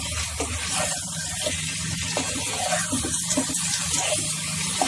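Chicken masala sizzling in a nonstick pan on a high flame, with soft scrapes and knocks from a wooden spatula stirring it, and a steady low hum underneath.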